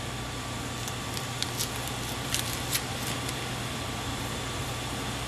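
Steady low hum and hiss of an air-conditioning unit running, with a few faint clicks about one and a half to two and a half seconds in.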